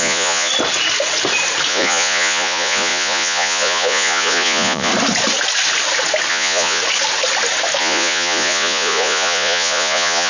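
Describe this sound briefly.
Small, shallow stream trickling over stones, a faint steady flow.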